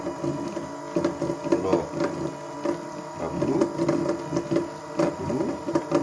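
Small electric motor driving a spur-gear train and a belt-driven pulley, running with a continuous mechanical whir and gear whine whose pitch shifts up and down as the speed changes.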